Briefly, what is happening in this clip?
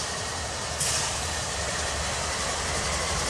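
A Norfolk Southern GE C44-9W and EMD SD70M-2, both 16-cylinder diesel-electric locomotives, running under power as they pull a gondola freight past, growing steadily louder as they approach.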